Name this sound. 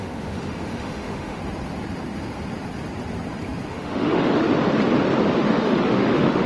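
stream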